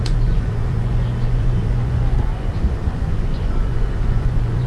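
Steady low engine hum and rumble of a vehicle. The hum drops away about halfway through and comes back near the end.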